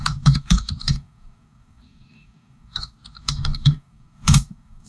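Typing on a computer keyboard: a quick run of keystrokes, a pause of about two seconds, a second run, then one louder single keystroke near the end.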